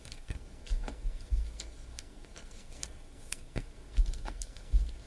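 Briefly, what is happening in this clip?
Trading cards being handled and sorted by hand: scattered light clicks and taps as cards are flicked through and set down.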